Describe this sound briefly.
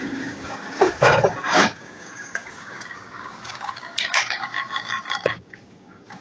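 Battery-powered TrackMaster toy train motors whirring, with gears and plastic wheels clattering on plastic track.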